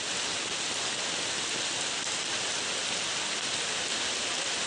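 Rain falling steadily: an even hiss with a few faint ticks of single drops.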